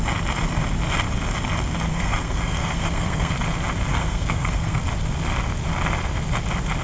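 Steady low rumble of wind buffeting the microphone, with faint irregular crackles above it.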